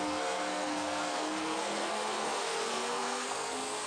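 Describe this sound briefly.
Devel Sixteen's quad-turbo V16 engine running under load on an engine dyno.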